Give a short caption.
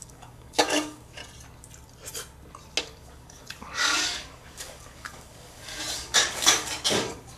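Wooden spoon scraping and clicking against a metal pan while the last of the food is eaten from it: many quick clicks, with a few longer scrapes.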